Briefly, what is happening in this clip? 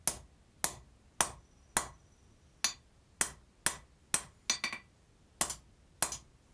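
Blacksmith's hand hammer striking a red-hot bar held in tongs on an anvil, bending the curve of a forged heart.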